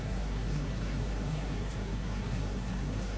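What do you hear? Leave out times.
Steady low electrical hum with a scattering of faint computer mouse clicks.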